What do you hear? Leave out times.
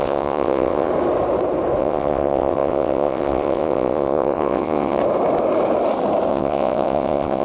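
Skateboard wheels rolling steadily on rough asphalt, a continuous even roar.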